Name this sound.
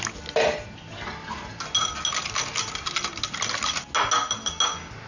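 pouring water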